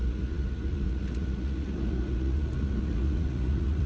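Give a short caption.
Boeing 737-700's CFM56 jet engines heard from inside the cabin: a steady rumble while the plane taxis.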